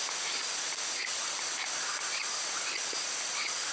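Knife blade carving a point on a wooden bow-drill spindle: faint short scraping strokes at uneven intervals, about one every half second to second. A steady high insect chorus, like crickets, runs underneath.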